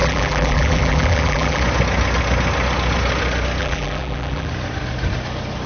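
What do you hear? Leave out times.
Polski Fiat 125p's inline four-cylinder engine idling steadily under an open bonnet, settling just after a rev.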